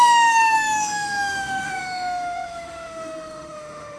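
A fire truck's mechanical siren winding down, its single wail falling smoothly and steadily in pitch and fading.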